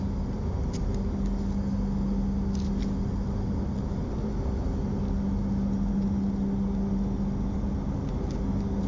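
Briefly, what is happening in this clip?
Spray booth ventilation fans running steadily: a loud, even hum with a constant low tone.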